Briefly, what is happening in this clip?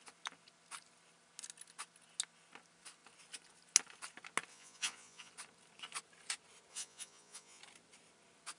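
Metal transmission parts, the clutch drum, clutch plates and small steel pieces, clinking and scraping irregularly as they are handled and taken apart by hand, over a faint steady hum.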